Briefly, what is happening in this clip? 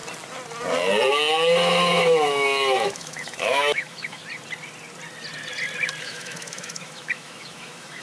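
Moose calling.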